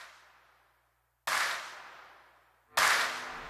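Three sharp, echoing cracks, each louder than the one before, about a second and a half apart. Each dies away over about a second, and the last runs into a steadier sound.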